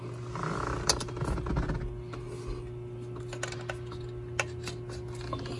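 Screwdriver tips scraping and clicking against the outboard-mounted raw-water pump's rubber impeller and metal housing while the old impeller is pried out, a few sharp clicks scattered among light scraping. A steady low hum runs underneath.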